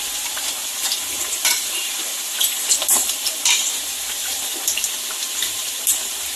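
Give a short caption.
Empanadas frying in hot oil in a shallow clay pan: a faint steady sizzle with scattered sharp pops and crackles.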